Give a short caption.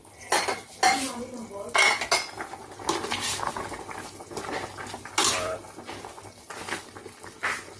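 Metal spoon stirring a thick chicken liver stew in a stainless steel pot, clinking and scraping against the pot at irregular moments.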